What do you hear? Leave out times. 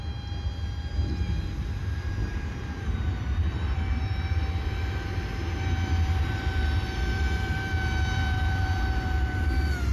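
RC paramotor model's propeller motor whining in flight.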